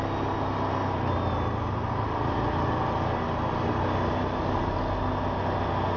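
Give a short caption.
ATV engine running while riding, its pitch stepping up and down with the throttle, under steady wind and road noise.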